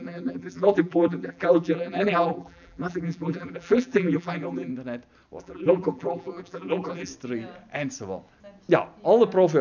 Office of Rosa Luxemburg Foundation, Johannesburg, South Africa - Jos Martens – I’m a solidarity worker…
Jos describes development work in Binga in his experience and understanding...